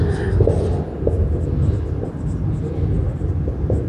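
Marker pen writing on a whiteboard: faint strokes and small taps as an arrow and a word are written.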